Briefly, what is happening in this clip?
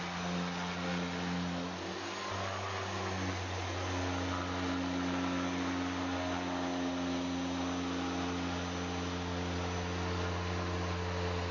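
Festool TPE-RS 100 electric carpet remover running, its oscillating scraper blade stripping glued carpet residue off the floor with a steady mechanical hum and buzz.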